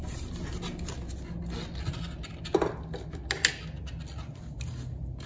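Handling noise from a string trimmer's metal drive shaft and gearhead being worked by hand: small scrapes and clicks, with a louder scrape about two and a half seconds in and a sharp click about a second later, over a steady low hum.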